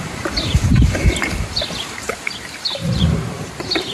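A pig eating from a trough with its snout buried in the bowl: irregular chomping, snuffling and low grunts, loudest about a second in and again near three seconds.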